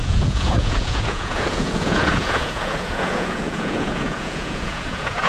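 Wind rushing over an action camera's microphone while skiing downhill, with skis hissing over the snow. A louder scrape of the skis comes near the end, likely from a turn.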